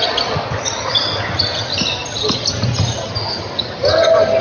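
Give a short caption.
Basketball dribbled and bouncing on a hardwood gym floor, with a few short high squeaks and indistinct shouts from players and onlookers, echoing in a large hall.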